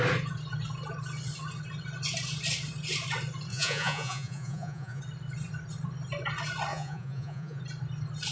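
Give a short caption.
Cooked noodles being tossed and stirred in a large pot with a wooden spatula and hands: irregular short rustling and scraping strokes over a steady low hum.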